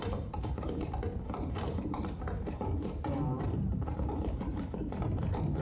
Old Town, Klausenburg, Rumänien - Cluj, Cilelele Clujuli, french performance group point of view
At the street during the Cluj City Festival Cilele 2014. The sound of the french performance group - scena urbana - point of view.
/276204512560657/?ref=22
international city scapes - field recordings and social ambiences
Cluj-Napoca, Romania, 25 May 2014, 18:10